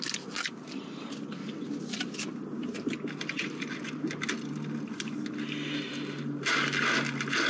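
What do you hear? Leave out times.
Straw wrapper rustling with small clicks.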